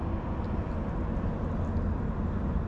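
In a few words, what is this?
background noise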